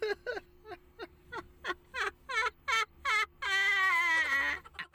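A man's high-pitched giggling laughter: a quick run of short bursts, about four a second, ending in one long held, wavering note near the end.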